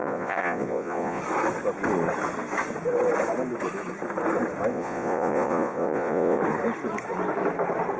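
Background chatter of several people talking at once, with one sharp knock just under half a second in, like a metal part set down on a hard board.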